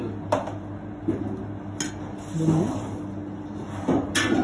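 Kitchen clatter: dishes and metal utensils knocking and clinking against a steel counter, a handful of sharp strikes over a steady low hum. The loudest strike, about four seconds in, rings briefly.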